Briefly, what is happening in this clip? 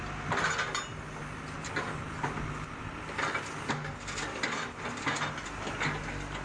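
Old tracked hydraulic excavator working: its diesel engine runs throughout, with the pitch and level shifting as the boom and bucket dig into soil.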